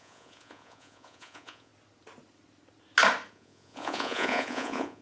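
Plastic blower-motor housing and its screws being handled and worked on a metal bench: faint scattered clicks, a sharp clack about three seconds in, then about a second of scraping.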